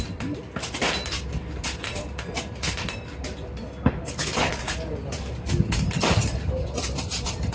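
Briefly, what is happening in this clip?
Many air rifles firing along a benchrest line in a timed silhouette match.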